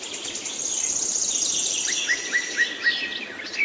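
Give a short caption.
Birdsong.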